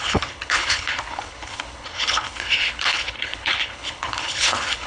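Pages of a hardcover picture book being turned by hand: soft paper rustling with a few light clicks and taps, the sharpest about three seconds in.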